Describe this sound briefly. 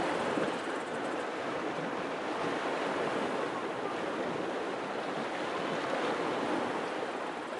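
Sea surf.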